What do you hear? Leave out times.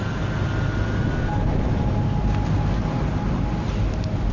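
A Yamaha PG-1's small single-cylinder engine running as the motorcycle rides along the road: a steady low rumble mixed with wind and road noise.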